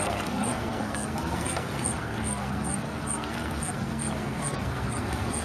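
Small lake waves lapping and splashing against shoreline rocks. A short, high peep repeats steadily about two or three times a second.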